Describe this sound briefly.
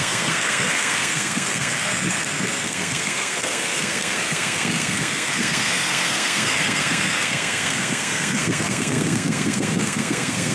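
Heavy rain pouring steadily onto a wet street in a thunderstorm, with irregular low rumbles from gusty wind.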